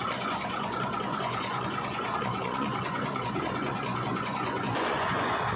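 Kobelco 220 excavator's diesel engine running steadily as the machine climbs onto a lowbed trailer. It gets louder and harsher about five seconds in.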